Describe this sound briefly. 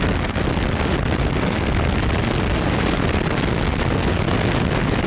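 Steady wind noise on the microphone of a camera riding on a moving BMW maxi-scooter, over the running engine and road noise of the scooter.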